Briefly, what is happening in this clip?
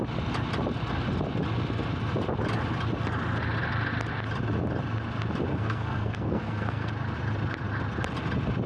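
Engine and road noise heard from inside an open-sided vehicle moving at speed: a steady low drone under a noisy rush.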